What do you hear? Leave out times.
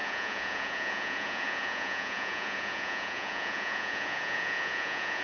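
Steady hiss with a constant high-pitched whine, broken by a few faint clicks and three soft thumps.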